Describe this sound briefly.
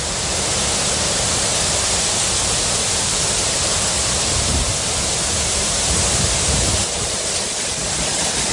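Wind buffeting the microphone: a gusting low rumble under a steady hiss.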